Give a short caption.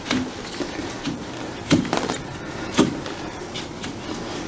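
Wet acrylic paint flicked from gloved fingers onto a canvas: a few faint, irregular soft taps and splats over a quiet background.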